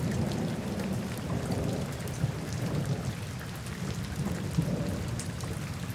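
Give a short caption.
Heavy rain falling steadily.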